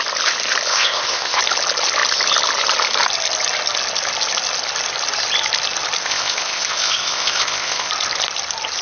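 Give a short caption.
Jackfruit seed curry bubbling in a pot over a wood fire.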